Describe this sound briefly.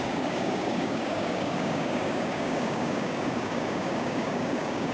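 A river in flood rushing steadily over a low dam and through whitewater rapids, a loud, unbroken rush of water.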